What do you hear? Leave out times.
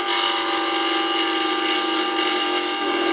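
Small electric scroll saw running and cutting a thin piece of wood.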